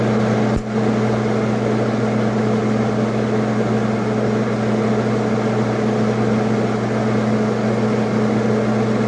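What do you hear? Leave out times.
TIG welding with a Lincoln TIG 200 welder.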